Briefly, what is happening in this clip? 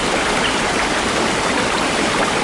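Steady faint hiss of background noise from an open microphone.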